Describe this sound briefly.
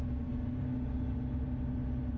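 Bobcat mini excavator's diesel engine running steadily, heard from inside the open-door cab, with a steady drone and a heavy low rumble.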